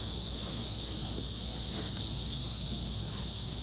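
A steady, high-pitched chorus of insects, unchanging throughout, with one faint click right at the start.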